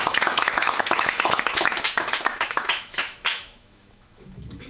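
A small audience applauding: many hands clapping at once, thinning out about three seconds in with a last lone clap soon after.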